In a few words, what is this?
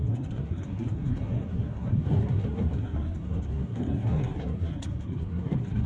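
engine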